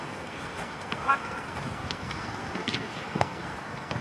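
Sounds of a football game in play: a brief distant player's shout about a second in, and a sharp knock of the ball being kicked near the end.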